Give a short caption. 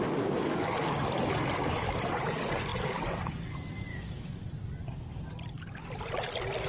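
Small waves washing over shallow water at the shoreline.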